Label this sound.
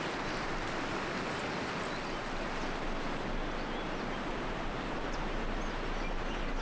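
outdoor ambience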